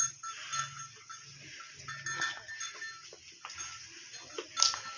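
Cattle shuffling and being led on dirt ground, with hoof and rustling noises and a short high ringing note that comes and goes several times.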